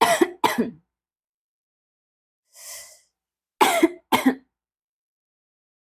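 A woman coughing: two pairs of short, harsh coughs about three seconds apart, with a breathy exhale between them, brought on by a sip of sour, spicy cuko sauce.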